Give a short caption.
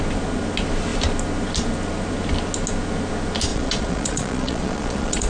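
Computer mouse clicking as page items are selected: scattered single clicks and quick pairs of clicks over a low, steady hum.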